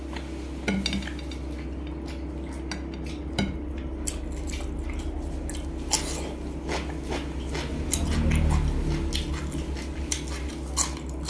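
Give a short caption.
Wooden chopsticks clicking and tapping against a ceramic plate and a plastic sauce cup, with chewing of grilled pork sausage, over a steady low hum.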